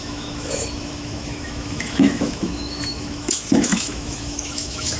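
Long metal ladle knocking against a metal cooking pot and stirring beef soup: two sharp clanks about a second and a half apart, followed by sloshing and scraping of the broth.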